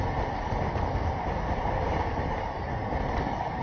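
Steady low rumble of wind across a handlebar-mounted action camera's microphone and the road bike's tyres rolling on asphalt while riding.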